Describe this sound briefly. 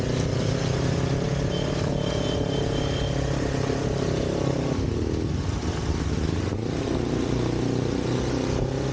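Motorcycle engine running under way.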